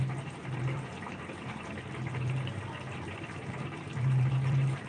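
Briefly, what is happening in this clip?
Egg curry gravy simmering in a frying pan on a gas stove, bubbling irregularly over a steady hiss.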